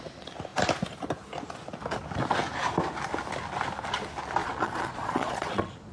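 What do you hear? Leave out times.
Hands opening an Illusions basketball card box: a few sharp cardboard clicks and taps.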